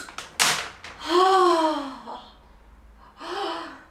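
A woman's voice without words: a few quick, sharp breaths, then a long exclamation falling in pitch, and a shorter vocal sound near the end.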